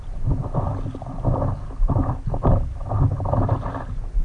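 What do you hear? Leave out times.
Water sloshing and splashing against a stand-up paddleboard as it is paddled through light chop, with a steady low wind rumble on the microphone. The sound is dull, with little high end, and full of irregular small splashes.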